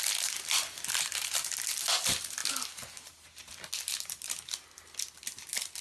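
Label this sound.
foil wrapper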